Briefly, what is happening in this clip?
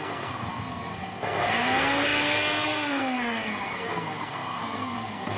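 Ninja blender motor, just repaired, running an automatic preset program with an empty jar.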